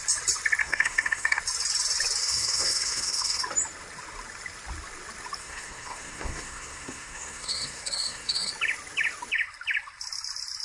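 Nature ambience: birds chirping in short repeated notes, with high insect buzzing that comes and goes in stretches of about two seconds.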